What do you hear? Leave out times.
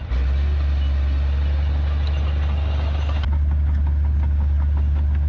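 Bulldozer's heavy diesel engine running with a deep, steady drone. The engine noise grows louder and harsher in stretches.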